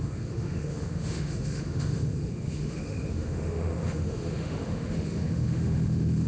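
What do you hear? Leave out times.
Steady high-pitched insect chirring over a low steady rumble.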